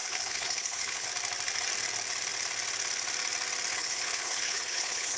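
Sewing machine running fast and steadily during free machine embroidery, the needle stitching up and down in a rapid continuous run.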